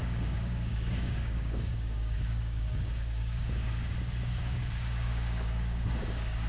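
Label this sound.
engine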